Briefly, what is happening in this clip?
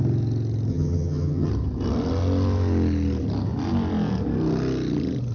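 A line of motorcycles, mostly large cruiser and touring bikes, riding past one after another at close range, their engine notes rising and falling in pitch as each goes by.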